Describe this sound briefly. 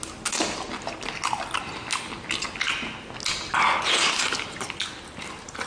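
A person biting and chewing a braised cow hoof and its tendon, with irregular clicking mouth noises.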